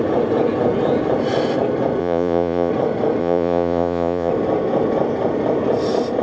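Sound modules in scale RC trucks playing a diesel engine idling steadily. Two short hisses come through, about a second in and again about five and a half seconds in.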